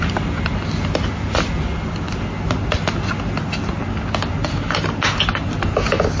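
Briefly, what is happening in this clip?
Scattered small clicks and scratches of hands working a neckband Bluetooth headphone and its earbud cables out of a moulded cardboard packaging tray.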